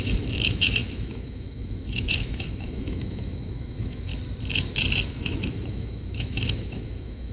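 Ordinary scissors cutting a CO2 therapy bath's neck seal, trimming it along one of its ridge lines: faint, short snips in four small clusters, one to two seconds apart.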